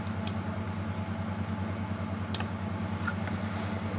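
A few sharp computer mouse clicks, the clearest about half a second and about two and a half seconds in, over a steady low electrical hum.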